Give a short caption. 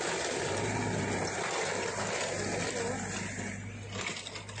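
Tractor-mounted sugarcane stubble shaver at work: loud, continuous clatter and scraping as its rotating cutter chops cane stubble at ground level, over the tractor engine.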